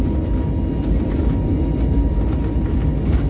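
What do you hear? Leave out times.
Cabin sound of an Airbus A320neo on its takeoff roll, heard over the wing: the engines running at high power under a steady low rumble of the wheels on the runway, with a few brief thumps.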